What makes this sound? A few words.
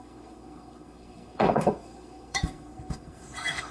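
mixing bowl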